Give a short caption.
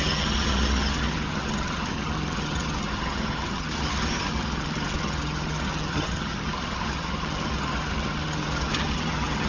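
Predator 3500 inverter generator's small single-cylinder four-stroke engine running at a steady speed to warm the oil before an oil change.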